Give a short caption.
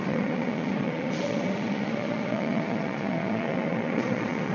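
Automatic car wash tunnel running: a steady, loud wash of water spray and motor-driven cloth curtains and brushes slapping over a car.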